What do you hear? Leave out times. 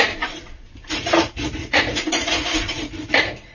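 Kitchen knife cutting the rind off a whole pineapple on a wooden chopping board: rasping cuts through the tough skin, with many sharp knocks of the blade on the board.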